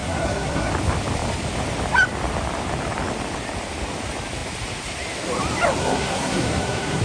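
Lake waves washing ashore with wind on the microphone, under a steady hiss of surf. Short high calls stand out twice, once about two seconds in and again around five and a half seconds in.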